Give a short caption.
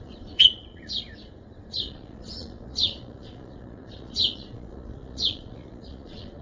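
Bulbul singing in the Baghdadi style.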